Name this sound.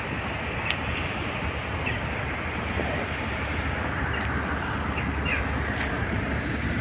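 crow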